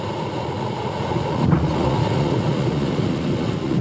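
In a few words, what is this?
jet engine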